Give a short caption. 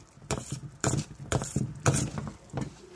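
Steel ladle knocking and scraping against a steel pan.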